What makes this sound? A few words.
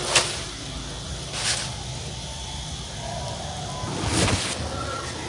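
water splashing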